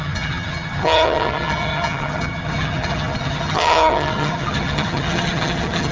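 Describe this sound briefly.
EMD SW1500 diesel switcher passing close by with freight cars: a steady diesel rumble and wheels clicking over the rail joints. The locomotive's horn sounds three blasts.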